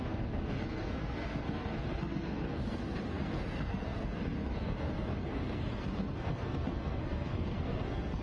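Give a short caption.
Freight train of autorack cars rolling past at close range: a steady rumble of steel wheels on rail, with scattered clicks of wheels passing over rail joints.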